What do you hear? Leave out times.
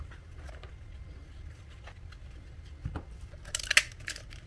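Cardboard being worked by hand: scattered light taps and rustles.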